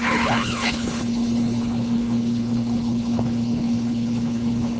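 A newborn puppy squeaks two or three times in the first second, each cry rising and falling in pitch. After that there is only a steady low hum.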